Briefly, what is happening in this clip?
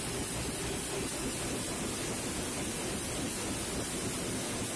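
Loud, steady machinery noise of a metal-can production line: an even, dense noise with no distinct beats or tones.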